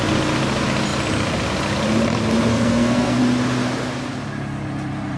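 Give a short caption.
Sports car engine accelerating hard along a street, its pitch sliding down and back up as it revs through the gears. After a sudden change it settles to a steady idle.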